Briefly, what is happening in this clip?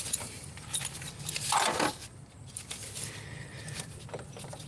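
Socket wrench and metal parts clinking and rattling while the alternator's long mounting bolt is worked loose with a 14 mm socket.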